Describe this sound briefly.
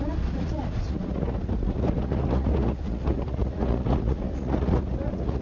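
Wind buffeting the microphone on the open deck of a moving catamaran, over the rush of water churned up by the boat.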